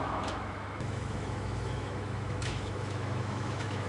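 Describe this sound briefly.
Steady low hum of a working bakery kitchen.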